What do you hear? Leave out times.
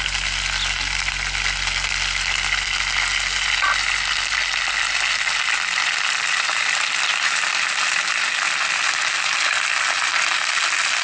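Food frying in oil in a nonstick frying pan on a portable gas stove.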